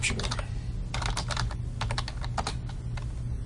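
Typing on a computer keyboard in quick runs of keystrokes, thinning out to a few single clicks near the end.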